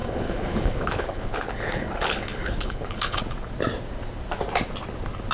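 Light plastic clicks and knocks, scattered irregularly, as small VTech plastic toy cars are set down and pushed into a row along a snap-together plastic track.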